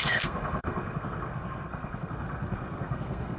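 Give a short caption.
A train passing on the line below.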